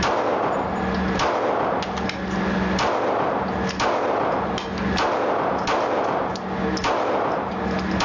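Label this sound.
pistol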